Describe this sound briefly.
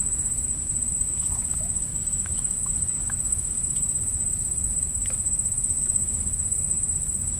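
Steady high-pitched drone of insects, unbroken throughout, over a low rumbling noise.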